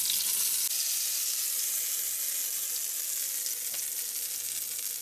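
Enchilada-sauce-soaked bread rolls (pambazos) sizzling as they fry in hot oil in a frying pan. The sizzle drops suddenly about a second in, then carries on quieter, slowly fading.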